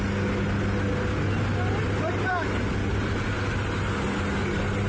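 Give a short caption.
Steady drone of a jump plane's engines and propellers heard from inside the cabin, with loud wind rushing in through the open jump door.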